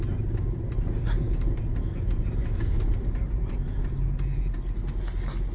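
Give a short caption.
Car cabin noise while driving: a steady low engine and road rumble heard from inside the vehicle, with scattered faint ticks.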